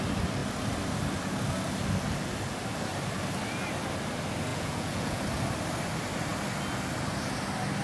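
Steady traffic noise on a rain-soaked street: a continuous low rumble with a hiss over it.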